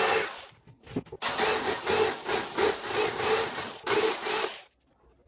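Electric jigsaw cutting a slot through the wooden top panel of a speaker cabinet, its motor and blade running in three runs with two short pauses.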